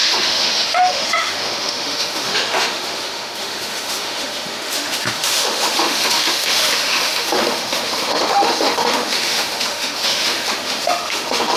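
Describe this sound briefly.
Beaten egg sizzling in hot oil in a wok, stirred with a metal ladle that clicks and scrapes against the pan, with quick runs of ladle strokes.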